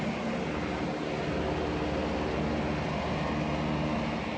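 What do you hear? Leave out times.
Commercial rooftop air-conditioning condenser running: a steady rush of fan air over a constant low machine hum.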